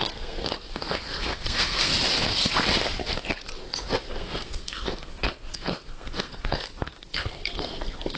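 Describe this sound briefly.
Close-miked chewing of shaved ice coated in matcha and milk powder.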